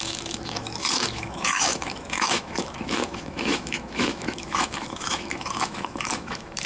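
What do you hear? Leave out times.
Bites into and chewing of Kyochon Rice Chicken, a very crispy rice-coated fried chicken drumstick.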